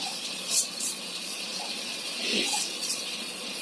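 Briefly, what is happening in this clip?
Vegetables sizzling in hot oil in a Geek Robocook electric pressure cooker's pot on sauté, a steady high hiss.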